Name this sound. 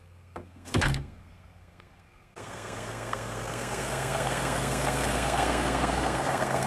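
door, van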